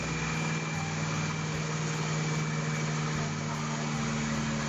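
Concrete mixer truck's diesel engine running steadily while its drum turns and discharges concrete down the chute. It starts abruptly just after the beginning and holds an even hum throughout.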